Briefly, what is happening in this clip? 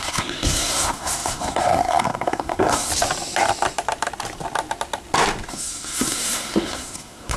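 A Blu-ray steelbook case being handled and opened: irregular clicks, taps and scrapes of fingers on the metal case and the plastic disc tray, with light rustling of the paper inserts.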